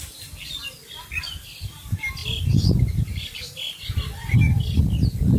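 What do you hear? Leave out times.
Birds chirping and calling around the water, many short high calls throughout.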